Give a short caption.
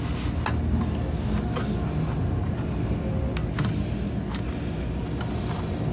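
Utility knife blade cutting vinyl wallcovering along a metal trim guide: faint scraping with a few sharp ticks.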